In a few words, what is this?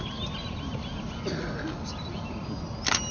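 outdoor ambience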